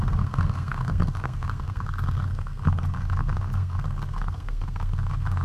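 Orbeez water beads tumbling out of a plastic box and landing in a plastic tray, a soft patter of many small irregular ticks. Under it runs a steady low hum.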